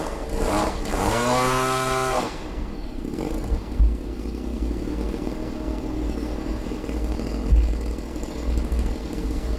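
Motor and propeller of an OMP Hobby Bighorn RC plane whining with a rising pitch, then holding for about a second before cutting off about two seconds in. A low wind rumble on the microphone follows, with two short bumps.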